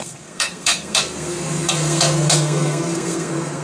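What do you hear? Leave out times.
Metal tapping and clinking as the aluminium crankcase half of an NXG motorcycle engine is worked down and seated onto the other half.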